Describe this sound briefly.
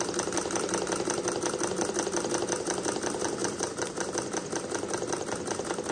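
Small homemade alcohol-fired Stirling hot air engine running steadily, its crank, piston and flywheel making a fast, even mechanical clatter. A few brief rustles of handling noise.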